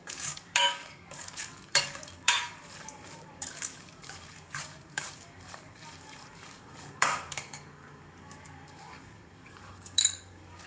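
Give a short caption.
A steel spoon stirring a thick eggplant mash in a stainless steel bowl.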